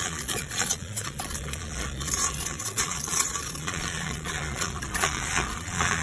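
Close handling noise: rustling and scraping with scattered light knocks as a hand and arm move right next to the phone's microphone, over a steady low hum.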